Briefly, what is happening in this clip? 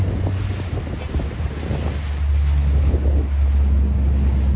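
Wind buffeting the microphone over choppy water slapping and splashing, in uneven gusts.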